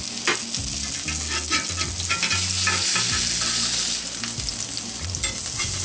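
Tuna steaks sizzling in hot oil in a cast iron ridged grill pan, a steady hiss, with clicks and scrapes of a metal spatula and fork against the pan as the steaks are lifted out.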